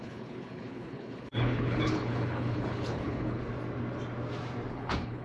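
Low, even shop background noise, then a sudden cut about a second in to the steady low hum of a passenger elevator running, heard inside the cabin, with a faint click near the end.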